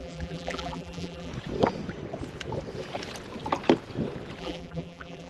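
Wind on the microphone and water against a small skiff's hull, with scattered light clicks and knocks from handling a fishing rod and baitcasting reel.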